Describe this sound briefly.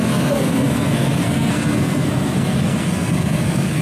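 Steady road-traffic noise from congested city traffic: the engine rumble of cars, trucks and motorcycles crawling past.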